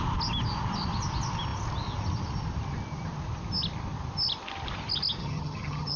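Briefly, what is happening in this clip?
Male reed bunting singing.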